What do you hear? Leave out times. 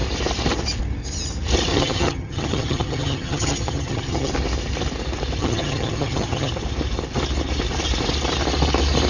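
RC rock crawler's brushless 1200kv motor and geared drivetrain whining steadily as it crawls slowly up a loose dirt slope, its tyres scrabbling in the dirt.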